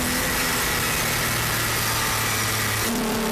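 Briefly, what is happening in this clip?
Race car engine heard from the open cockpit under hard acceleration, its pitch climbing steadily and dropping back at each gear change several times, over steady wind rush.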